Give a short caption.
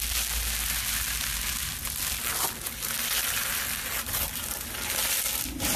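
Floam slime, packed with tiny foam beads, crackling and crunching as hands squeeze, fold and pull it apart, in waves with short pauses between squeezes.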